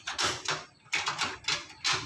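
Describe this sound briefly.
Irregular clicks, knocks and rattles of hardware being handled inside a metal desktop computer case, with cables and parts at the motherboard being worked by hand.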